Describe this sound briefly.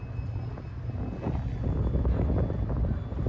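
Wind buffeting the microphone over the low, steady drone of a passing riverboat's engine, with river water washing against the foreshore.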